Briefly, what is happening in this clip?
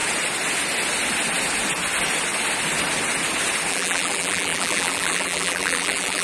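Heavy rain falling steadily, a loud, even hiss without letup.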